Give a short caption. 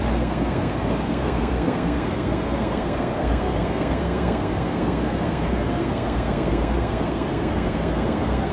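Steady rush of a waterfall: an even, unbroken hiss of falling water.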